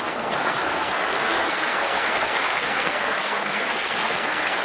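An audience applauding steadily with dense clapping.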